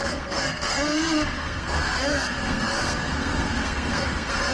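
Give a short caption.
Onboard sound of a racing kart's engine running hard on a snow track, its pitch rising and falling over and over as the throttle is worked through the corners, over steady wind and track noise.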